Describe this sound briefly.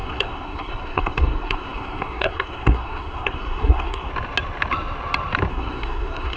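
Low rumble of a motorcycle ride with wind on the microphone, broken by irregular sharp ticks and clicks.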